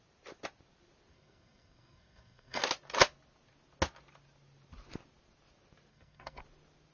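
Handling noise: a series of sharp clicks and knocks as objects are moved and fitted together. A few light ticks come first, then the loudest cluster about two and a half seconds in and a single sharp click a second later, with weaker clicks near the end.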